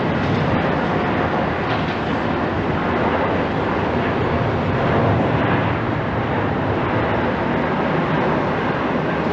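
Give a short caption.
Boeing 787-9 airliner's twin turbofan engines at takeoff thrust: steady jet engine noise through the takeoff roll and climb-out.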